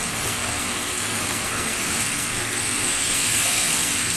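Pumpkin and shrimp curry sizzling in a hot aluminium kadai as water is poured in for the gravy. A steady hiss grows somewhat louder in the second half.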